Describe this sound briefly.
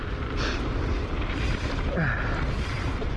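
Wind rushing over an action camera's microphone as a mountain bike rolls fast down a dirt singletrack, with the tyres running on packed dirt and small stones.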